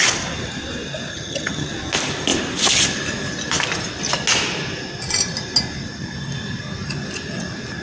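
Laboratory glassware being handled: a few faint, scattered clinks and knocks of glass against glass.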